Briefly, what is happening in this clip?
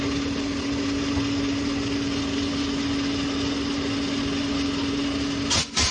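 Electric blower motor of a ball-shooting air gun running with a steady hum.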